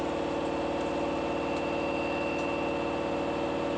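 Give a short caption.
LG AiDD Steam F4V910BTSE direct-drive washing machine in its final spin, the drum turning at a steady speed with an even motor hum of several tones.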